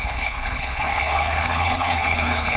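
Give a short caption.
Cagiva Elefant 900's Ducati V-twin engine running at low speed under a heavy low rumble, its pitch rising and falling a few times as the throttle is worked.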